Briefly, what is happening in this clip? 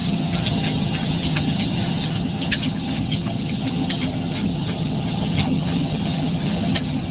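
Nasi goreng frying in a large steel wok, the metal spatula scraping and clinking against the wok many times as the rice is tossed, over a steady rushing noise.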